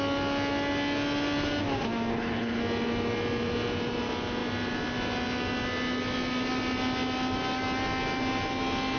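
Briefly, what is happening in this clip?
Honda CRX race car's four-cylinder engine running at high revs.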